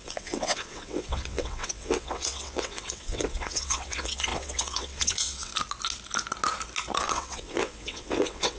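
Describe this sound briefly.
Close-miked crunching and chewing as a person bites into and chews hard, brittle pieces of food.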